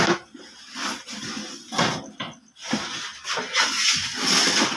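Metal baking tray of pandesal scraping and sliding on a wooden peel into a deck oven, with a few knocks of metal on wood and a longer scrape near the end.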